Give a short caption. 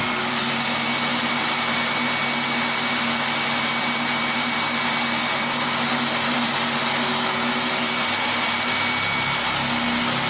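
Bosch GSB 21-2 RE drill in a drill stand running steadily while a 20 mm Forstner bit bores through multiplex plywood.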